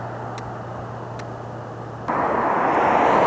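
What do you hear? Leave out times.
Air tanker engines at high power on the runway, heard in edited shots.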